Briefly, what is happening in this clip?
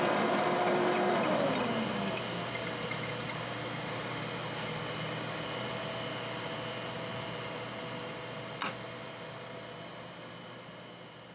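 A computer starting up.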